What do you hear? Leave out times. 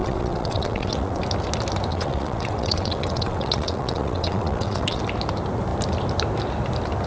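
Steady outdoor background noise: a low rumble with faint scattered ticks and no distinct events.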